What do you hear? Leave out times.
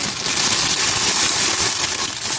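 Clear plastic bag crinkling and crackling as hands handle and unwrap a DSLR camera body inside it.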